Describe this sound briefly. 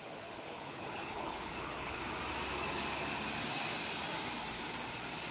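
Single-deck city bus driving past and pulling away.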